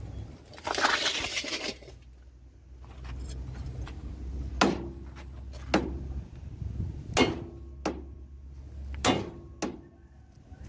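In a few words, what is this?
hammer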